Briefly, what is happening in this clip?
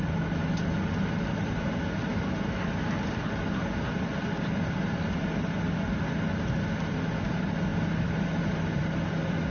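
Steady airliner cabin noise during taxi: the jet engines at idle giving a constant low hum under an even rush of noise.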